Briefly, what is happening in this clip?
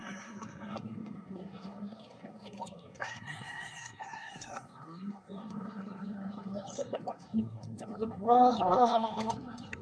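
Chickens clucking, with a rooster crowing several times.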